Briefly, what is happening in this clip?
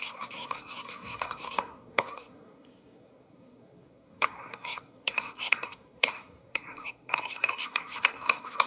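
Metal spoon stirring and scraping against a bowl, mixing vinegar into thick hand soap and salt.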